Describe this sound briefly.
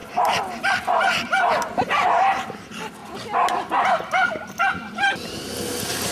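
A dog barking and yelping in quick, excited bursts while held on a lead before being let go after a coursing lure.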